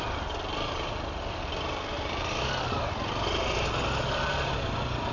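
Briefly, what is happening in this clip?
Motorcycle engine running at low speed, its note rising and falling a little with the throttle, over a steady rush of wind and street noise.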